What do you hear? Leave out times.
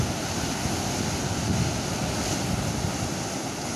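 Sea surf breaking and washing over rocks, with wind buffeting the microphone.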